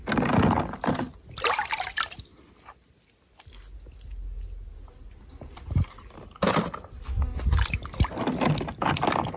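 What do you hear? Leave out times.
Water splashing, sloshing and dripping in irregular bursts as toy cars are dropped into and moved through a pool of water.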